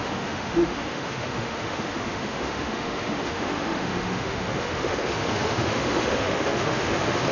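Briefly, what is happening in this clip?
Shallow rocky river rushing over stones.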